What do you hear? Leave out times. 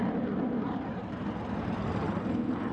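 Loud, continuous jet noise from an F-16 Fighting Falcon fighter flying overhead during its display.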